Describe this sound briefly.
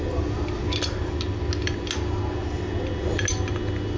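Light metallic clicks and clinks from a steel Mitsubishi Heavy pipe wrench being handled, its spring-loaded hook jaw and knurled adjusting nut worked by hand.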